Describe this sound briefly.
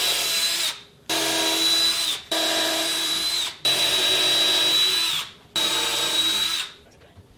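Power drill pre-drilling screw holes into a butcher block countertop.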